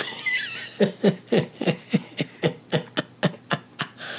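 Baby sucking from a bottle while feeding: a regular run of short smacking clicks, about four a second, starting about a second in.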